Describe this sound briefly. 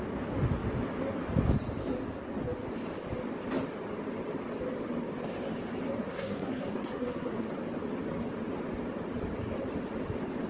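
A steady mechanical drone with a faint constant hum in it, unchanging throughout, with a few faint light clicks.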